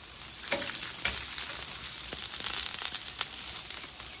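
Green onions and chorizo potatoes sizzling on a hot flat-top griddle, with a few short clicks of a metal spatula against the cooktop.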